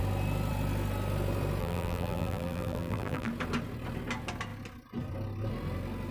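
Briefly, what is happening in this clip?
JCB 3DX backhoe loader's diesel engine running under load, its pitch stepping up and down as it is revved.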